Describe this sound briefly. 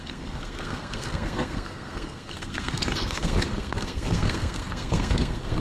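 Mountain bike riding downhill on a trail: wind noise on the microphone grows louder as the bike picks up speed.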